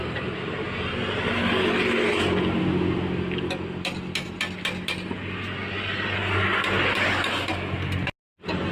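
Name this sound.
metal tapping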